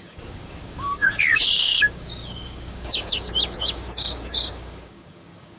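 Northern waterthrush singing: a rapid phrase of sharp high notes about a second in, a short thin whistle, then a second phrase of quick down-slurred notes.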